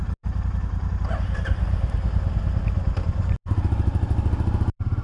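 Motorcycle engine running under way, picked up close by the rider's GoPro, with a steady fast low firing pulse under a rushing haze. The sound drops out briefly three times.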